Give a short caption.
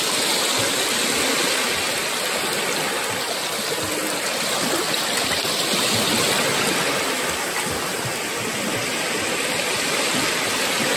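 Baltic Sea waves washing onto the beach.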